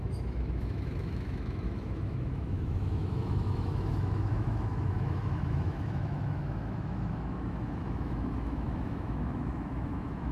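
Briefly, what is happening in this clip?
Street traffic.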